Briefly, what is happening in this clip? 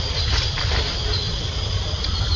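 Outdoor ambience: steady high insect chirring in a repeating pulse over a constant low rumble, with a few sharp clicks.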